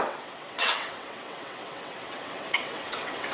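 Kitchenware being handled on a counter: a few sharp clinks and knocks of dishes and utensils, the loudest about a third of half a second in and again just after a second, then two lighter taps near the end.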